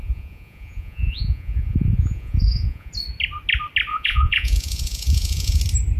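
Thrush nightingale singing: a few short scattered whistles, then a quick run of about five falling notes, then a dry harsh rattle lasting just over a second, over a low rumble.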